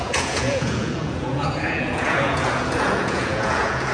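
A badminton racket strikes the shuttlecock once, a single sharp hit about a third of a second in, over steady background chatter of voices in a large hall.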